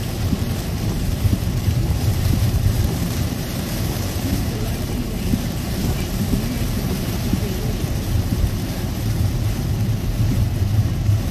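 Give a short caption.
Heavy rain pelting the windshield and roof of a moving car, as a steady loud hiss over the low rumble of the car and its tyres on the wet road.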